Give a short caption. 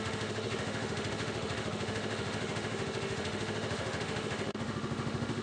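An engine running steadily at idle. Its tone changes abruptly a few times.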